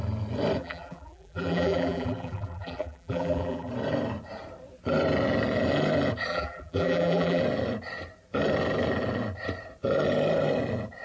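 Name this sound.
dog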